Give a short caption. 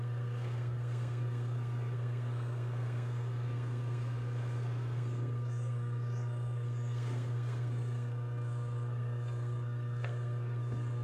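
Electric bench buffer motor running with a steady low hum while a forged aluminium Wiseco piston crown is polished against its spinning cloth buffing wheel.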